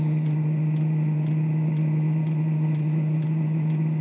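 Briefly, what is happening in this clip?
Diesel air heater running at full power, just lit: a steady hum from its combustion blower fan.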